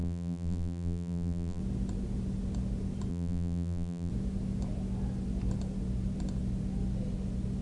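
Steady low hum of background noise, with faint, scattered clicks of a computer mouse.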